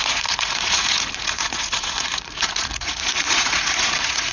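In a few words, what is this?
tissue paper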